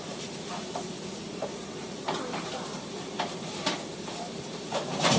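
Scattered light knocks, clicks and rustling of packages as things are moved on pantry shelves and a bag of flour is taken down, with a louder rustle and clatter about five seconds in.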